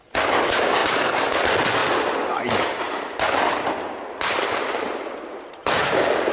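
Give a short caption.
Shotgun fire at driven pheasants: a string of loud bangs in quick succession.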